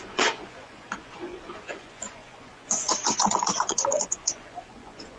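Typing on a keyboard: two keystrokes at the start, a fast run of keystrokes about three seconds in lasting over a second, then another short run near the end.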